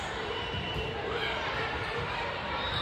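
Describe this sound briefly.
Volleyball being struck during a rally: a few sharp smacks of hand on ball.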